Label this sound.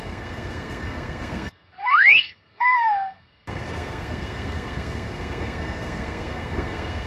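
whistle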